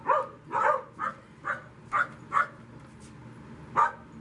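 Puppy barking in short, high barks, about six in quick succession over the first few seconds, then two more near the end.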